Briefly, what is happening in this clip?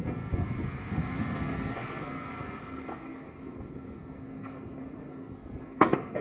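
Aerial fireworks shells bursting.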